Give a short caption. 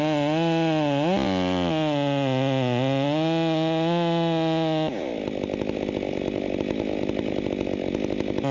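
Chainsaw running at full throttle, cutting a Humboldt felling notch into a large fir trunk. The engine pitch dips and rises as the chain bites into the wood, with short rises and falls in speed.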